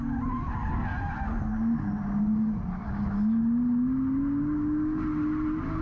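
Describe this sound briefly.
Nissan Skyline R34 drift car's engine revving up and down with its tyres squealing as it drifts.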